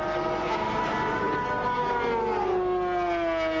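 Racing sidecar outfit's two-stroke engine running at high revs, a steady high-pitched note that falls in pitch from about two and a half seconds in.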